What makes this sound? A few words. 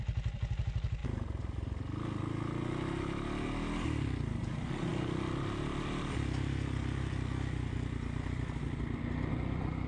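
motorcycle engine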